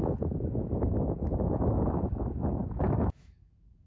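Wind buffeting the microphone: a loud, gusty low rumble that cuts off abruptly a little over three seconds in, leaving a quiet hush.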